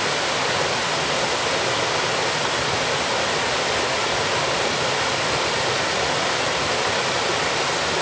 Waterfalls and rivers
Zoom H2n MS+ XY